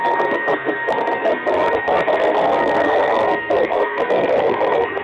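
Kamov Ka-26 helicopter heard from inside the cabin: its twin radial piston engines and coaxial rotors running loud and steady, with a steady high whine on top.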